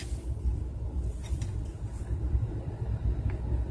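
Low, steady background rumble of room noise with a few faint clicks; no distinct sound event.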